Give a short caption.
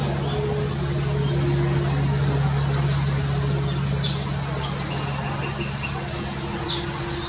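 Outdoor ambience of continuous high, rapid chirping over a low steady hum.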